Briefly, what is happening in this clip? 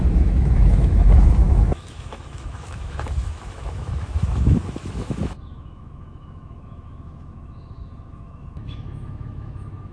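Vehicle driving on a dirt road, heard from inside the cabin: a steady low rumble of engine and tyres.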